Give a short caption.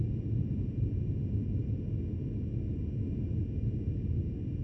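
Steady low rumble of the Antonov An-225 Mriya's turbofan engines at taxi power, heard from inside the flight deck.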